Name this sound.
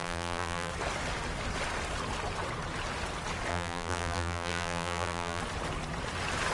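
waves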